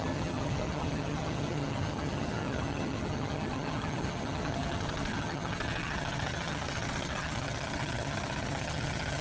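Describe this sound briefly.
Large river boat's engine running steadily under load, over churning propeller wash.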